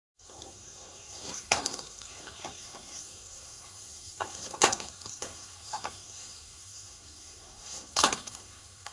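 Hot oil sizzling quietly in a kadai around frying urad dal vadas, with a few sharp clinks of a metal spoon against the pan as they are lifted out; the loudest clink comes about eight seconds in.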